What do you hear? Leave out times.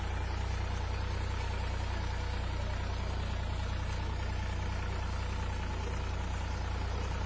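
Tractor engine running steadily with a deep, unbroken drone.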